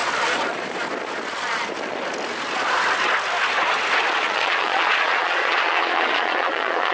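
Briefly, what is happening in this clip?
Loud jet noise from a BAC Jet Provost's Viper turbojet as the trainer flies a display pass in banking turns.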